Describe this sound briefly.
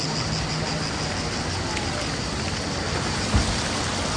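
Open-air seaside ambience: steady wind and water noise.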